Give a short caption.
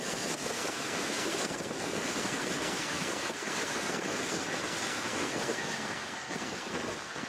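Steady wind and road noise of a car driving along a road.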